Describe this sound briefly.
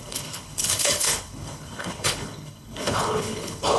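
Small kitchen knife cutting through spinach root crowns and stems: a few sharp snaps and cuts, with the leaves rustling as the bunches are handled.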